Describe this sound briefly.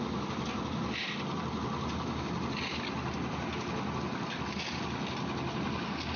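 Concrete mixer machine's engine running steadily under load.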